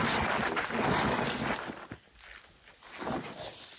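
Scuffing and scraping on sandy dirt for about two seconds: a bouldering crash pad being slid along the ground, with footsteps close by. It then goes quieter, with a brief low voice sound a little past three seconds.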